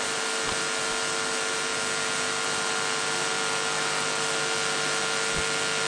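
Steady electrical mains hum and hiss with a constant whining tone, at an unchanging level and with no programme sound over it.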